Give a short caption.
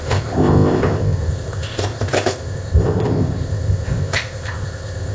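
Kitchen handling noises.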